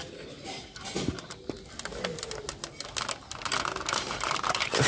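Light clicks and rattles of a plastic toy rifle being handled, coming thicker from about three seconds in, with a sharper knock near the end.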